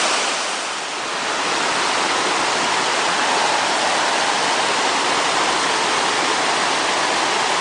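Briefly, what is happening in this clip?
Mountain stream and cascade rushing over rocks, a steady hiss of white water.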